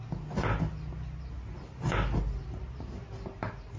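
Kitchen knife slicing through a peeled raw potato and striking a wooden cutting board: two sharp chops about half a second and two seconds in, and a lighter one near the end.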